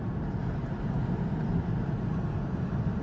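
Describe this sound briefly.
Steady road and engine noise heard from inside a moving car's cabin as it drives along at speed.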